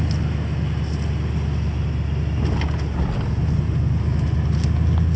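Toyota Tundra TRD Pro pickup driving: a steady low rumble of engine and road noise.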